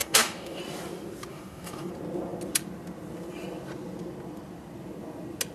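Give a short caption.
Staple gun driving staples through roofing felt into a wooden beehive.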